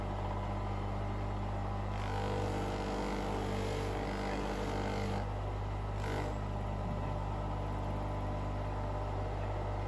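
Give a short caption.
Electric motor spinning a buffing wheel with a steady hum.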